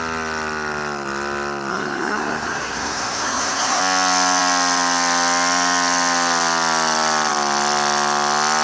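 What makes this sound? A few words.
motorcycle engine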